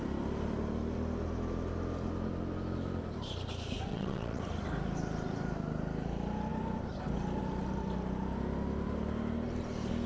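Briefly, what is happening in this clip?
Rental go-kart running hard around an indoor track, heard from the driver's seat: a steady motor drone with a thin whine above it, both rising and falling in pitch as the kart speeds up and slows for corners.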